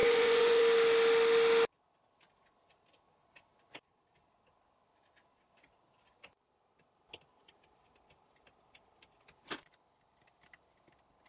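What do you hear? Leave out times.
An electric drill boring into a thin wooden board, run in a series of short bursts.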